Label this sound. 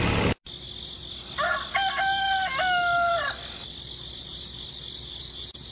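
tractor engine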